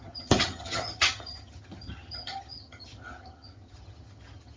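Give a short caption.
Boxing gloves striking a hanging punching bag in quick flurries of punches, with short pauses.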